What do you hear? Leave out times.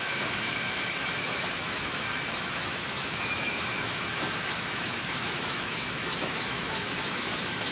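Packaging-line machinery (tray packer and shrink-wrap heat tunnel) running.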